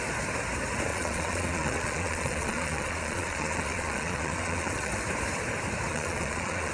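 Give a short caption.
Steady, unchanging mechanical hum and hiss of a motor running continuously.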